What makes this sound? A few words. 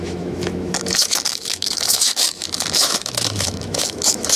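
foil wrapper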